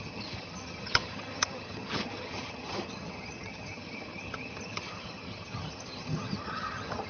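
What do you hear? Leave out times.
Outdoor meadow ambience: a steady high insect drone with bird chirps here and there, broken by a few sharp clicks or snaps.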